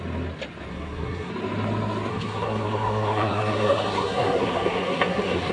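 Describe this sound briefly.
JCB backhoe loader's diesel engine running, growing louder several times as it works under load and easing back in between.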